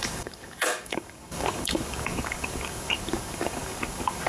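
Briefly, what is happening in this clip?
A person chewing a mouthful of guacamole.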